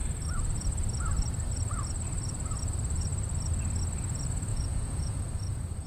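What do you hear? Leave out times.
Outdoor insect chorus.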